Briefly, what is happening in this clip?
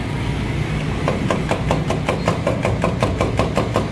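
A whisk beating egg in a steel bowl.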